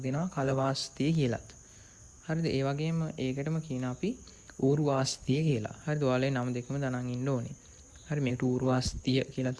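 A man talking in Sinhala in short phrases with brief pauses, over a steady high-pitched trill of crickets.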